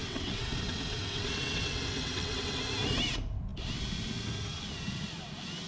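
Cordless drill with a small 3/16-inch bit boring a pilot hole through a car's firewall. The motor runs steadily with a whine, stops briefly a little past halfway, then runs again.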